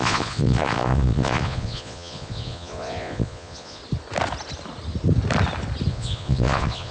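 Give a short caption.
Hoofbeats of a mare and her foal moving loose over a dirt pen: scattered, irregular hoof strikes on the ground.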